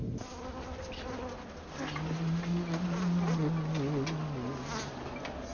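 A fly buzzing: a wavering hum, strongest from about one and a half seconds in to near the end, over a steady hiss.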